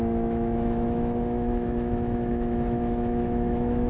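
Suzuki GSX-R 600 inline-four engine running at steady, fairly high revs under way, its pitch held level, with wind rush on the microphone.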